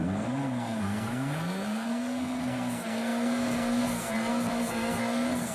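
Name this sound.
car engine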